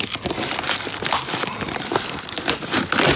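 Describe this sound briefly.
Plastic-taped parcel crinkling and crackling as hands grip it and a knife cuts into the wrapping.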